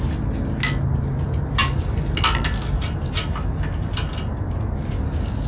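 Irregular sharp metallic clinks and taps of a steel combination wrench against a car's front brake caliper as it is levered to work the caliper loose, the loudest about half a second in.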